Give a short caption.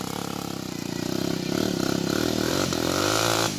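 Dirt bike engine revving, its pitch rising and falling several times, as the rider works the bike through deep mud.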